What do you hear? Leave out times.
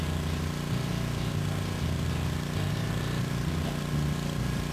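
Pressure washer's small engine running steadily, with the hiss of the high-pressure jet spraying onto a concrete walkway.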